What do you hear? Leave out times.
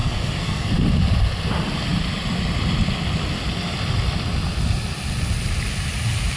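Wind buffeting the microphone: a steady, uneven low rumble with a fainter hiss above it.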